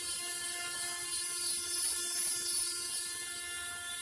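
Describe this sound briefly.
Stone CNC router spindle running steadily under load while carving a rotary stone column, a constant multi-toned whine with hiss from the coolant spray and a few sharp clicks.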